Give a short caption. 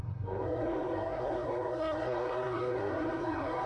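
Horn of a CSX freight train's lead GE diesel locomotive sounding the grade-crossing signal: two long blasts, a short one.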